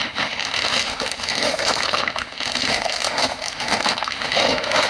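Clear plastic polybag crinkling as it is handled and turned, a continuous run of quick rustles and crackles.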